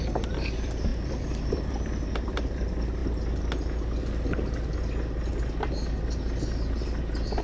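Water lapping against a small moored wooden boat, over a steady low rumble, with scattered light clicks and knocks.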